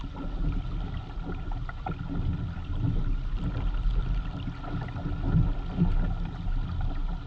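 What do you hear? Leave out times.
Water splashing and gurgling along the hull and outrigger floats of a Hobie Tandem Island sailing kayak under way, with many small irregular splashes. A steady low rumble of wind on the microphone runs underneath.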